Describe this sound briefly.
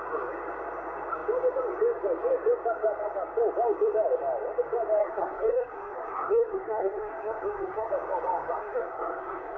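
Yaesu FT-450 transceiver's speaker hissing with receiver noise on 27.625 MHz upper sideband, the hiss held to a narrow voice band.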